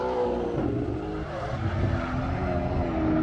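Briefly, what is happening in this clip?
Drift car sliding.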